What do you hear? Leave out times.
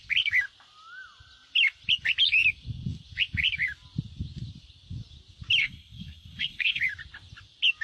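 Red-whiskered bulbul giving harsh, agitated 'ché' calls: short, sharp downward-sweeping notes in rapid clusters, one after another, over a steady high hiss.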